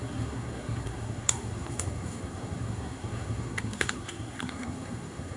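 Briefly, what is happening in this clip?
Irregular light metallic clicks and taps as a coiled steel mainspring is handled and wiped with a cloth, over a steady low hum.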